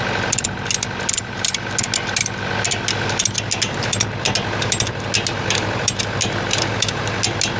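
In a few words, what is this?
tractor engine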